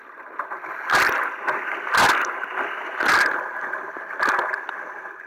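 Kayak paddle strokes splashing into the water, four loud splashes about a second apart, over the steady rush of water along the kayak.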